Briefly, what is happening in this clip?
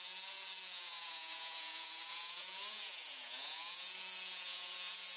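Small Stihl carving chainsaw with a 30 cm bar cutting into a pear-wood board. Its engine pitch rises and falls as the throttle is worked, dropping away briefly several times before revving back up.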